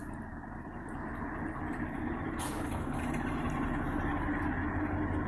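Distant diesel locomotives approaching, a low steady rumble growing gradually louder, with a brief click near the middle.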